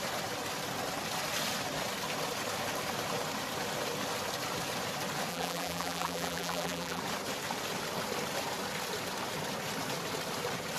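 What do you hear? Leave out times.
Water gushing steadily from a tube-well pipe and splashing into a concrete tank.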